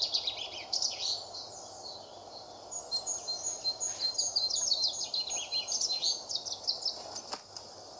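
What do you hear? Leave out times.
Birdsong from a bird video playing on a tablet.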